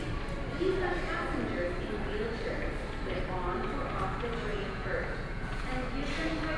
Guandu Station, Taipei City - In the Station
In the station platform, Children crying, Sound broadcasting, The distant sound of firecrackers, Train stops
Binaural recordings, Sony PCM D50 + Soundman OKM II
22 April, 15:38